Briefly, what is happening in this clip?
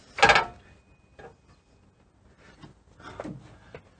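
A radiator being worked by hand down into its carrier in an engine bay: scattered knocks, clicks and short scrapes.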